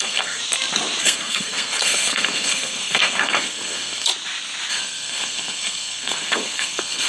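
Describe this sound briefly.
A sheet of paper being folded and creased close to the microphone: irregular rustles and sharp crackling clicks, with a few louder snaps.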